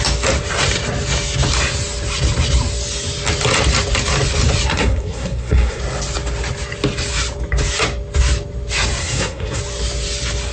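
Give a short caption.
Paper towel wiped over a sanded glass print bed to dry it after a water rinse: faint, irregular rubbing with a few light knocks and a faint steady hum beneath.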